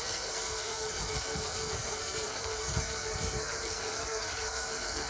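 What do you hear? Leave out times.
Electric walk-behind cultivator driven through a frequency inverter, its motor giving a steady whine while the tines churn soil.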